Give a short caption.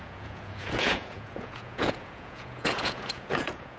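Knocks and clunks of bagged camping furniture being lifted out of a van's rear doors and set down on the ground: about a dozen sharp knocks in irregular clusters.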